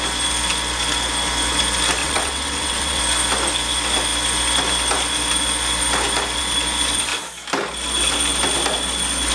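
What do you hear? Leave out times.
Vibratory parts feeder for a centerless grinder running: a steady electric hum under a constant clatter of steel pins rattling across its vibrating tray.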